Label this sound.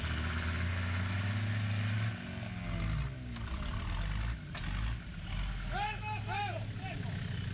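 4x4 engine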